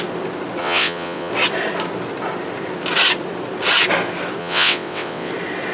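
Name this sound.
marker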